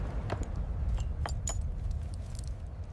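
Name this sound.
metal clinks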